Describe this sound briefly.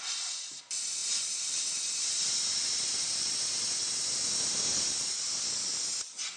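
Handheld plasma cutter cutting the sheet-steel cabinet of a coin change machine.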